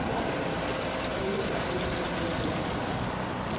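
Outboard boat motors idling and running at low speed on the water, a steady engine noise.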